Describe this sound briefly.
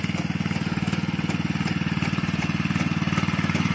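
Kubota walk-behind rice transplanter's small engine running steadily as it works through a flooded paddy, growing gradually louder as the machine comes closer.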